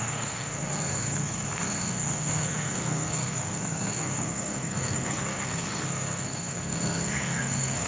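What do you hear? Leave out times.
Insects in the grass.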